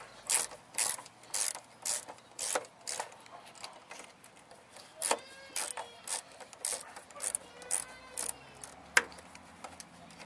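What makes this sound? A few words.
ratchet wrench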